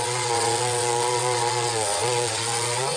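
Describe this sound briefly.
Two-stroke chainsaw running under load, cutting into a coconut palm trunk. Its engine pitch dips and recovers as the chain bites.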